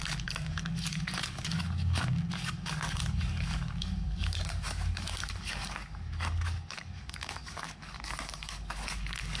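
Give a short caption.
Aluminium foil and paper wrapper of a Dairy Milk chocolate bar crinkling and tearing as it is peeled open and scrunched by hand, a dense, irregular run of crackles and rustles.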